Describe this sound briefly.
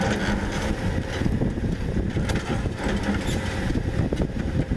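CAT 320D excavator's diesel engine running steadily under load as the hydraulic arm works, with frequent sharp knocks and scrapes as the steel bucket teeth dig into breccia rock.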